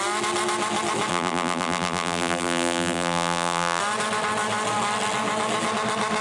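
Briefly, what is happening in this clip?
Several demolition-derby car engines revving hard over and over, their pitches overlapping and sweeping up and down as the cars push against each other.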